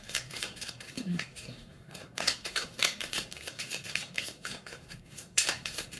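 A deck of oracle cards being shuffled overhand by hand: a quick, irregular run of soft card-on-card clicks and slaps as small packets pass from hand to hand. A brief low hum of the voice comes about a second in.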